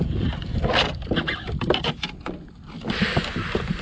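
Wind rumbling on the microphone of a fishing kayak, with bursts of splashing water and scattered small clicks and knocks.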